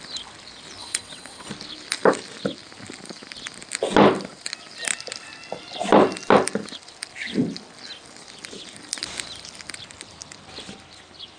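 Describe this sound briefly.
Large knife chopping peppers on a wooden cutting board: irregular sharp knocks.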